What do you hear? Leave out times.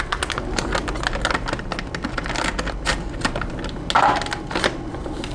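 Packet of instant mashed potato crinkling and rustling as it is handled and cut open with scissors.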